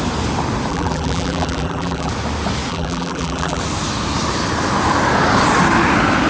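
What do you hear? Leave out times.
Traffic on a multi-lane road: vehicles passing close by.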